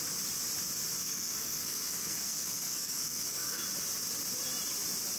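Steady high-pitched drone of a summer cicada chorus. A few faint short chirping calls come about three and a half seconds in.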